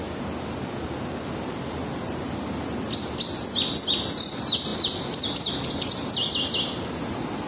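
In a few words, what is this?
bird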